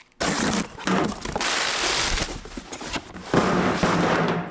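Cardboard shipping box being torn open: packing tape ripping and cardboard crackling in two long, loud stretches with a short break about three seconds in.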